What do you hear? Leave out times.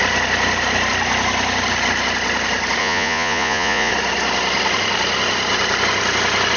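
2011 Triumph Street Triple 675's inline three-cylinder engine idling steadily.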